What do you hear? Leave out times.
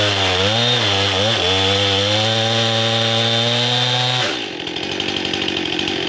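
Chainsaw cutting into a standing tree trunk, putting in the felling notch, its engine speed rising and falling as the chain bites.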